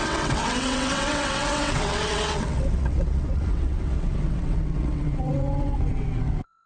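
A turbocharged 1000 hp Acura RSX (DC5) engine, heard from inside the cabin, pulls hard with climbing revs and a loud rushing noise. After about two and a half seconds it eases off to a low steady drone, then revs up briefly. Near the end the engine sound cuts out abruptly, leaving a faint steady beep.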